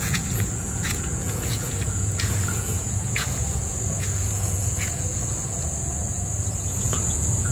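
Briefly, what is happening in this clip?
Steady, high-pitched insect chorus, one unbroken shrill tone.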